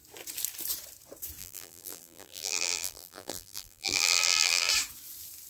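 Goats bleating: three calls, the loudest and longest about four seconds in, lasting about a second. Faint rustling and crunching of dry hay being spread between the calls.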